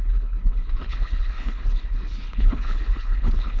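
Wind rumbling on the microphone of an action camera mounted on a stand-up paddleboard, with water lapping and splashing around the board.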